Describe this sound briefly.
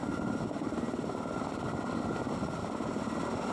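Erickson Air Crane Sikorsky S-64 Skycrane helicopter running steadily: dense rotor and twin-turbine noise with a steady high whine over it, holding at one level.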